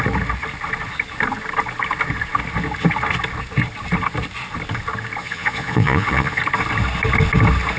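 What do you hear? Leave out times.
Cornish pilot gig being rowed hard in choppy water: irregular sharp knocks of the wooden oars working against the boat, over a steady low rush of wind and water on the microphone.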